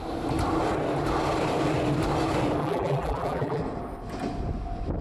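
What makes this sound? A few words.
train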